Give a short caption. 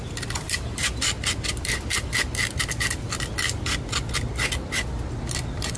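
A fish being scaled by hand.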